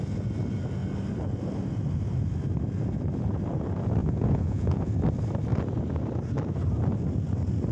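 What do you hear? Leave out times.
Motorcycle on the move: engine running under steady wind noise on the microphone, with tyre noise from the wet road.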